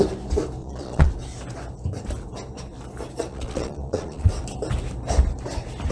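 Scattered soft thumps, scuffs and rustling from a person practising a stick routine: footfalls, the stick being swung and handled, and clothing moving.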